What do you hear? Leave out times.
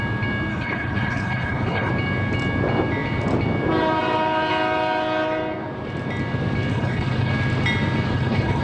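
Multi-chime air horn of a Union Pacific GE diesel locomotive sounding a series of long blasts and one short one, the grade-crossing signal, as the train approaches.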